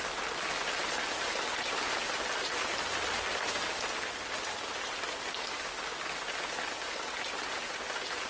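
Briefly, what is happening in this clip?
Waterfall: a steady, even rush of falling water, growing slightly quieter over time.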